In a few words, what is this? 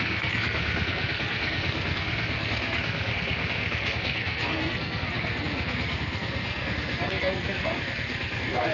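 rooster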